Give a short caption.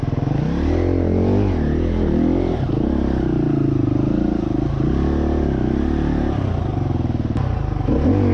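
Enduro dirt bike engine revving up and down as it is ridden along a muddy rutted trail, the revs rising and falling over and over.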